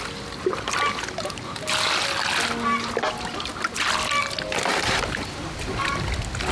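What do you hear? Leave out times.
Hands splashing and sloshing vegetables in a metal bowl of water, in several bursts.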